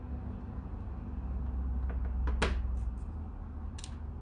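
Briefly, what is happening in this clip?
Hands handling a small white plastic Xiaomi Mi 360 security camera.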